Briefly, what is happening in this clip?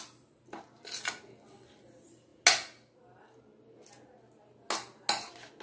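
Spoon clinking and scraping against a ceramic bowl while stirring paneer, capsicum and onion in a thick yogurt marinade: a string of irregular clinks.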